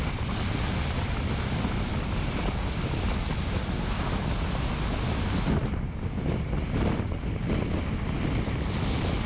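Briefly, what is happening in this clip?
Steady wind noise rushing over the microphone, a constant low-heavy roar with a faint steady high tone underneath.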